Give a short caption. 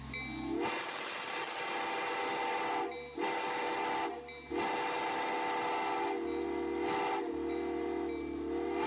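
Illinois Central six-chime steam whistle blown in long blasts. Each blast slides up into a full, steady chord and is broken by a few short cut-offs.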